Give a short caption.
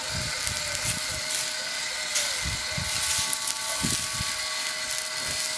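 Glaze dripping off basted beef onto hot charcoal, hissing and sizzling with flaring flames and a few sharp crackles.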